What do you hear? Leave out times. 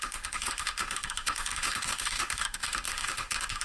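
Fast continuous typing on a DISCO tenkeyless mechanical keyboard with KBT Brown switches.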